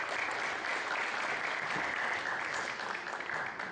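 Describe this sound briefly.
Congregation applauding.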